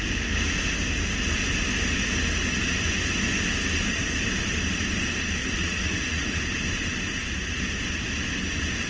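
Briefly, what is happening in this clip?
Steady drone of a car driving at road speed: engine, tyre and wind noise.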